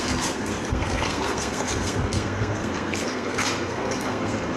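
A cloth being rubbed and squeezed by hand in a steel bowl of water, making irregular small splashes and drips as the stain remover is rinsed out of the fabric.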